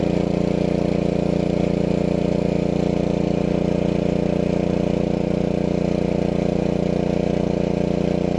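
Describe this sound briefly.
Small engine of a water pump running steadily.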